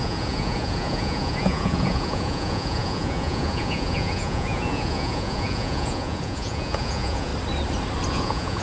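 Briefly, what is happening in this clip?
A steady high insect drone with birds calling over it.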